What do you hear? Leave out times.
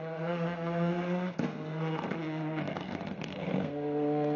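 Hillclimb race car's engine at full throttle.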